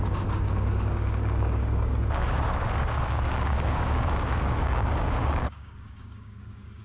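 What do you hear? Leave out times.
A John Deere combine's engine runs steadily.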